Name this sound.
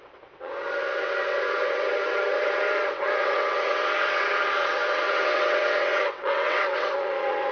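steam whistle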